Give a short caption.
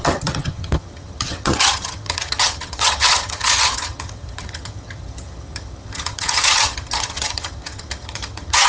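Plastic 3x3 Rubik's cube (Type C DIY) being turned fast in a timed speedsolve: rapid clattering clicks of the layers in bursts, broken by short pauses.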